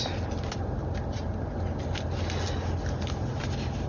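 Tarot cards being shuffled by hand: a short rustle of cards at the start, then scattered soft clicks and flicks of cards.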